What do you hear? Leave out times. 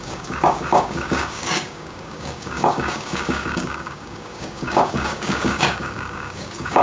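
Chef's knife slicing raw lean beef on a wooden cutting board.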